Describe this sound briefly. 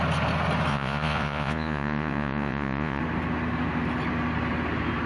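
Diesel engine of a Hamm 311D padfoot vibratory roller working close by, running steadily with a low, even drone.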